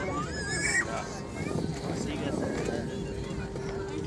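Airliner cabin on the runway: the steady rumble of the engines and rolling, with passengers talking over it. About a second in, a brief high-pitched voice rises sharply, the loudest moment.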